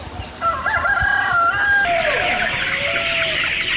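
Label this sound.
chickens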